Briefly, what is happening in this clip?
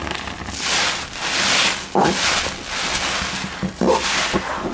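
New sponges soaked in soapy water being squeezed and kneaded by hand: repeated wet squelching and crackling of foam, in irregular swells, with a few sharper wet pops.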